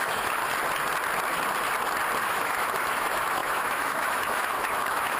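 Loud audience applause that breaks out all at once and holds steady.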